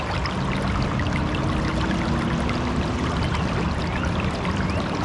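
River water trickling and lapping against a boat hull, a steady splashy wash with small drips and ticks.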